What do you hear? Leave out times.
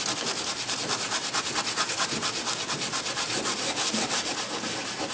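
A small abrasive pad rubbed by hand over a painted metal nameplate, cleaning it up in quick back-and-forth scrubbing strokes.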